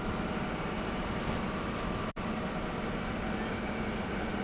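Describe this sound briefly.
Toyota Land Cruiser 60 Series driving at highway speed, heard from inside the cabin: a steady drone of engine and road noise with a low hum.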